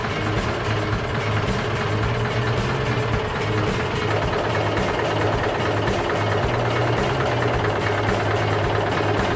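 Scania 141's 14-litre V8 diesel idling with a steady, even drone; its tone shifts slightly about three and a half seconds in.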